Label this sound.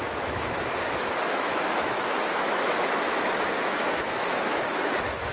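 river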